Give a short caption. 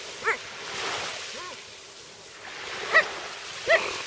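Alaskan Malamute whining and yipping in short, pitch-bending calls.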